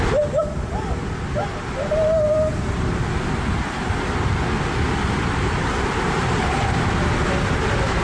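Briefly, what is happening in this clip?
Water rushing through an enclosed water-slide tube as a rider slides down, a steady rush of water and sliding noise.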